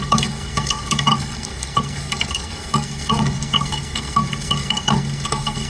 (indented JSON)
{
  "title": "backyard - backyard, rain drops in eaves gutter (mic very close)",
  "date": "2008-08-10 17:15:00",
  "description": "10.08.2008 17:15 closeup",
  "latitude": "52.49",
  "longitude": "13.42",
  "altitude": "45",
  "timezone": "Europe/Berlin"
}